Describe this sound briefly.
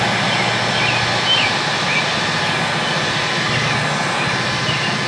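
Electric heat gun running steadily, its fan and blower giving an even hum and rush of air as it heats wax paste into canvas. Short high chirps sound over it now and then.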